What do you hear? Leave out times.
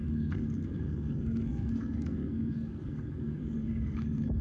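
Ducklings peeping with short, falling high calls and small clicks while they dabble in shallow muddy water, over a steady low hum.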